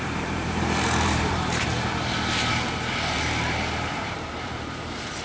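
A steady low engine hum, like a motor vehicle running nearby, that stops suddenly a little before the end.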